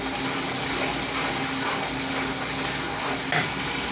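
Onion and ground spice masala frying gently in oil in a frying pan, a steady low sizzle, with one sharp tap about three and a half seconds in.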